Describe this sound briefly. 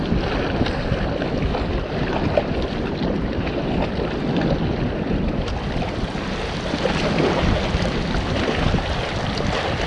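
Wind buffeting the microphone over sloshing sea water.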